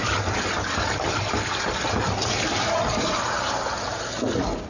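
Water running steadily from a tap, with a few light knocks, shut off shortly before the end.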